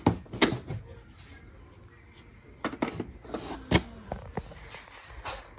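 Irregular light clicks and knocks, about a dozen, in two clusters, over a faint low hum.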